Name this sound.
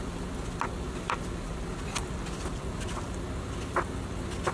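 knife chopping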